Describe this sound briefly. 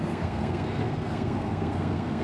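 Mud bog truck engine revving hard.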